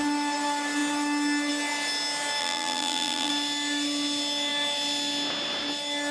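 Vax Supabroom cordless battery floor sweeper running steadily, its small motor and rotating brush giving a constant humming whine as it sweeps across a laminate floor, with a brief scrubbing rub near five and a half seconds in.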